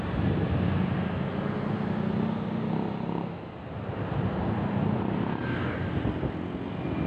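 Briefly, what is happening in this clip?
Close city road traffic: motorcycle and car engines running alongside and passing, over a steady rush of road noise.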